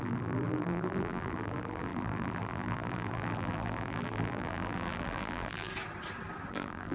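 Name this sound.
paper and spray can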